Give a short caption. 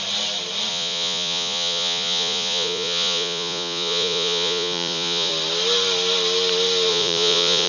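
Gerandong (dolak) motorcycle, a stripped-down wood-hauling trail bike, coming along a muddy trail toward the listener. Its engine revs up and down in uneven surges and grows steadily louder as it approaches.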